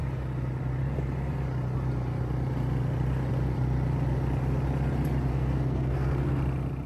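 A motor vehicle's engine running steadily, a constant low drone with no speech over it.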